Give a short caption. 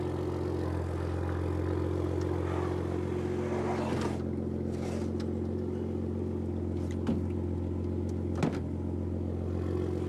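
Pickup truck's engine idling steadily.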